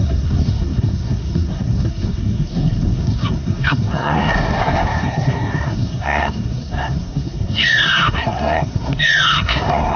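Zebra calling: a series of barking, braying calls that begins about three seconds in, with the loudest calls near the end falling in pitch. A steady low rumble runs underneath.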